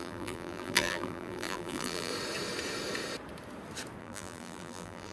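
Metal spatula scraping scrambled eggs around a frying pan on a camp stove, with a few sharp utensil clicks; the loudest click comes about a second in, and the scraping dies down after about three seconds.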